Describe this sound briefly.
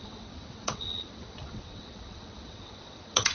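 A few sharp, short clicks of a small hand pick working at a chainsaw piston's pin circlip.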